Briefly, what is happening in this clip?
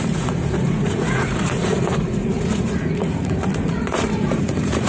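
Box cutter slicing through packing tape and bubble wrap, with crinkling plastic and scattered sharp clicks and snaps.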